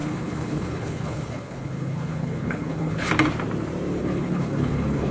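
French toast frying in butter in a nonstick pan, over a steady low hum. A spatula clicks and scrapes against the pan at the start and again about three seconds in as a slice is lifted and turned.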